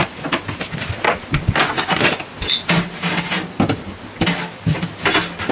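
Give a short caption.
Irregular clicks, knocks and taps as items and cables are handled, plugged in and set down on a wooden TV stand.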